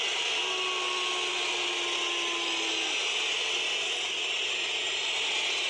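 Loud, steady noise of a packed football stadium crowd, with a short rising whistle near the end.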